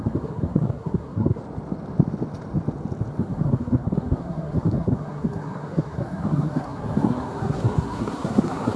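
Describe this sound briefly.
Gusty wind buffeting the microphone in irregular low blasts. A faint, high steady tone sounds on and off through the first two thirds.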